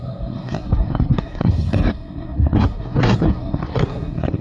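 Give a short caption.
Handling noise from a handheld phone.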